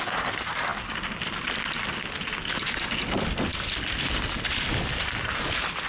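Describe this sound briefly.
Wind rushing over the microphone and a mountain bike's tyres and frame rattling over the trail on a fast downhill run.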